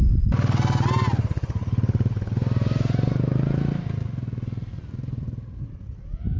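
A motorcycle engine revs hard about half a second in, rising and falling in pitch. It then runs on steadily as the bike pulls away, fading over the last few seconds.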